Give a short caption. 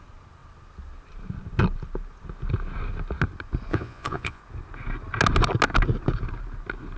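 Handling noise from a helmet-mounted camera.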